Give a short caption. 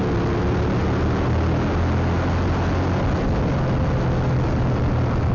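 Motorcycle V-twin engine running at road speed under loud wind rush; the engine note steps up and down a few times as the speed changes.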